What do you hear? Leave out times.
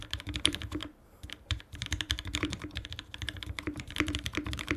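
Typing on an Iron165 mechanical keyboard with a brass plate and Gateron Black Ink V2 linear switches: a fast, steady stream of keystrokes.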